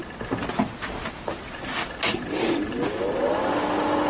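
Power toggle switch of an EIP 575 microwave frequency counter clicked on about two seconds in, followed by the instrument's cooling fan spinning up with a rising hum that levels off to a steady tone. The fan is quite noisy with the cover off.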